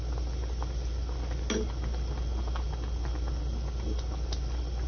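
Low steady hum of a quiet kitchen, with one light click about two seconds in and a couple of fainter ticks near the end.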